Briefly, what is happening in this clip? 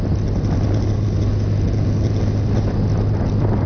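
Motorcycle engine running steadily at road speed, with wind rushing over the microphone.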